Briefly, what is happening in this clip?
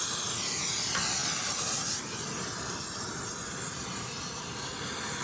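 Brazing torch flame hissing steadily while a copper refrigerant line is brazed onto a Goodman GSX14 condenser's brass service valve.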